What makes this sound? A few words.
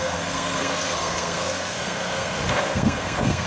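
excavator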